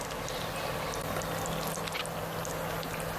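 Samosas deep-frying in hot oil: the oil sizzles and bubbles with a steady hiss and many small scattered crackles.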